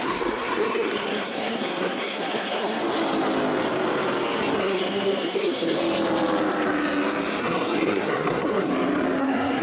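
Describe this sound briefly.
Late model stock cars racing on a short oval: engines running hard in a continuous pack, their notes falling and rising again as the cars go down the straights and through the turns.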